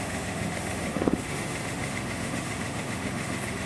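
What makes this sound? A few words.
mini digger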